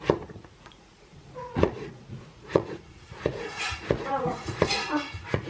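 Kitchen knife chopping raw potatoes on a plastic cutting board: irregular knocks of the blade hitting the board, about one a second. Voice-like sounds are heard in the background in the second half.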